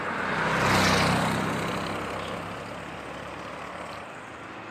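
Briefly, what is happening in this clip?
Steady road and engine noise heard from inside a moving vehicle, with two other vehicles passing close by in a rising and falling whoosh.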